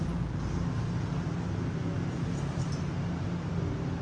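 Steady low room hum, with a few faint, crisp snips of hairdressing scissors cutting a held section of hair, most of them in a quick cluster past the middle.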